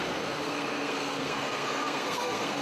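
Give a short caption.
Scorpion ASL automated side-loader refuse truck's diesel engine idling steadily.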